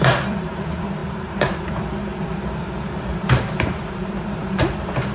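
Sharp plastic clicks and knocks from a SodaStream Terra soda maker being handled as its CO2 cylinder is fitted: about five separate clicks, the first the loudest.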